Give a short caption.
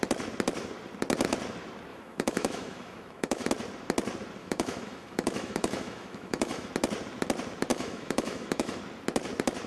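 Brothers 'OMG' category 3 combination roman candle firework firing a continuous barrage.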